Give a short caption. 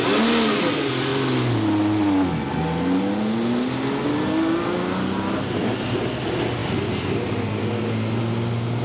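Engines of several historic race cars running and revving as they pull away down a pit lane one after another, their notes rising and falling as they accelerate and shift.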